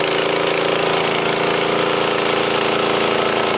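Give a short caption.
H5.5AK150 high-pressure breathing-air compressor, driven by its small petrol engine, running steadily as it fills a scuba cylinder.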